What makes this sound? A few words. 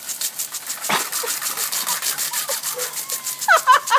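sprinkler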